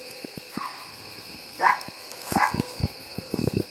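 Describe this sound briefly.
Crickets chirring steadily in the dark, with short yelping animal calls at irregular intervals.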